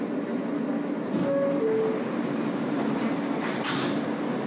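Inside an R143 subway car, the car's steady electrical hum runs throughout. About a second in there is a knock, then the two-note descending door chime sounds. Near the end comes a brief loud hiss.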